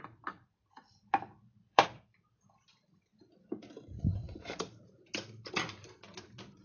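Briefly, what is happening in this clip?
Handling noise on a wooden workbench as a cable and small parts are picked up and moved around a speaker compression driver: scattered clicks and knocks.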